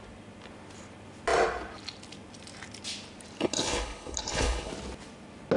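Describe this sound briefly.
A run of kitchen preparation sounds.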